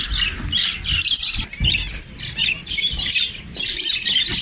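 A flock of caged budgerigars and other small cage birds chirping and chattering all at once in a dense, continuous twitter. A short, sharp sound stands out near the end.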